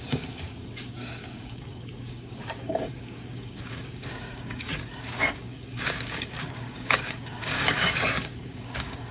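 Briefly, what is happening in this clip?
Fried chicken tenders being set back into a cast-iron skillet: scattered soft knocks and scrapes of the pieces and the utensil against the pan.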